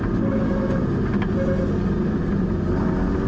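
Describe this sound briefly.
Stock car race engine heard from inside the cockpit, its pitch repeatedly rising under acceleration and falling as the throttle lifts through the laps, over steady wind and road noise.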